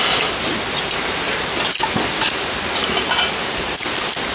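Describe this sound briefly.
A knife slicing garlic cloves held in the hand, making irregular small crisp clicks, a dozen or so, with the slices dropping into a clay pot of cubed eggplant.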